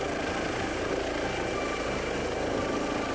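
Eurocopter EC135 air ambulance helicopter lifting off and climbing: a steady high turbine whine over the noise of the main rotor.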